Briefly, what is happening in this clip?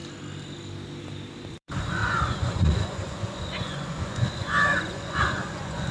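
Crows cawing several times in short calls, over low rumble and knocks on the microphone.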